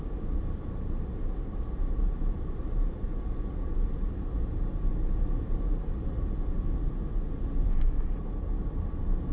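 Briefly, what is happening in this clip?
Steady low rumble of a car driving, heard from inside the cabin: tyre and road noise with engine, and a faint steady whine above it.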